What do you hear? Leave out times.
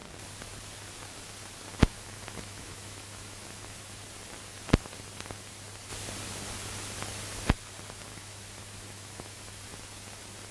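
Blank soundtrack of a silent newsreel film.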